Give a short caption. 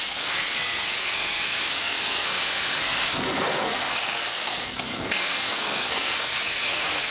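Electric motor and gears of a Tamiya Blazing Star RC car on a TA-01 chassis, heard from a camera riding on the car. A whine rises and falls in pitch as the car speeds up and slows. Under it is a steady hiss of tyres on rough asphalt.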